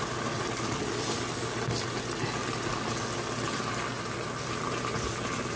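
Sauce simmering steadily in a wok around pieces of fried milkfish, with one light knock about one and a half seconds in.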